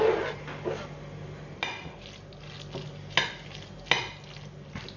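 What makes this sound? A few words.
spoon, water tap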